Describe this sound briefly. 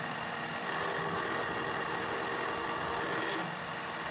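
Bench drill press running steadily while a small bit drills holes in thin bamboo strips.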